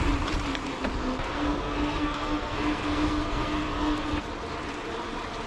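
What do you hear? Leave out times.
Wind rumbling on the microphone of a moving mountain bike, with a hum whose pitch shifts up and down.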